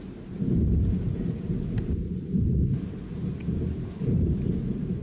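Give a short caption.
Rain falling steadily, with deep rolls of thunder swelling several times.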